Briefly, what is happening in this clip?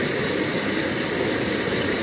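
Steady rush of flowing river water.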